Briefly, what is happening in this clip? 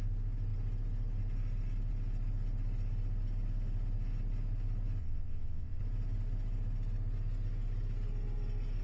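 Steady low drone of a tractor engine heard from inside its cab, running alongside a Claas Tucano combine harvester that is unloading grain.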